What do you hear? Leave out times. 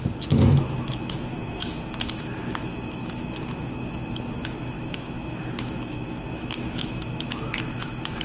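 Small metal clicks and taps of a nut driver working a nut on a hand-held assembly of steel plates, bolts and plastic gears.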